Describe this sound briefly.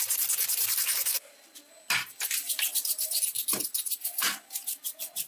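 Abrasive cloth strip pulled rapidly back and forth over the steel rotor and shaft of a Makita bench grinder's motor, a fast, dense scratchy rubbing.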